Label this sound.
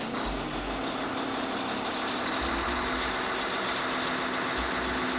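bus engine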